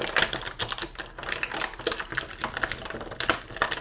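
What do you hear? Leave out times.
Stiff plastic action-figure packaging clicking and crackling in a fast, irregular run as an accessory hand is worked free of its plastic tray.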